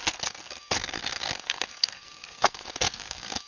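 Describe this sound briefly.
Irregular scratching and sharp clicks of a small metal pick scraping caked grease and grime out of the thread groove of a Vernon lathe's lead screw.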